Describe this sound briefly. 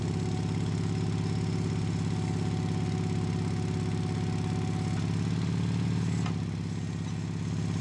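Kohler gas-powered V-twin engine of a Spyder piggyback forklift running steadily while the forks are raised and the wheels are moved on the hydraulics.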